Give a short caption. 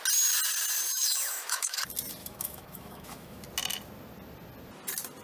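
Metal clanks and knocks as steel bar stock is handled.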